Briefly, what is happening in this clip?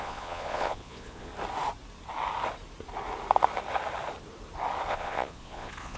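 A bristle hairbrush being pulled through a long, thick beard.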